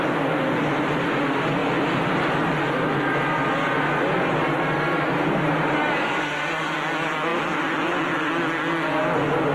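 Several 250cc two-stroke motocross bikes racing, their engines revving hard, with the notes rising and falling as riders work the throttle.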